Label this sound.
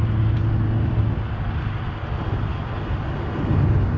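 traffic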